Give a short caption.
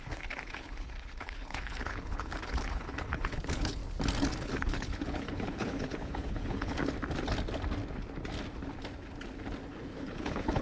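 Mountain bike riding down a dirt trail: tyres rolling over rough ground and the bike rattling, with frequent short knocks over a steady rumble.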